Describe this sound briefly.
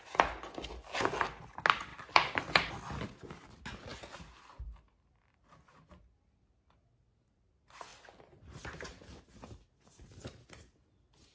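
A K-pop album photobook and its packaging being handled on a table: pages turning and paper rustling in scattered short bursts.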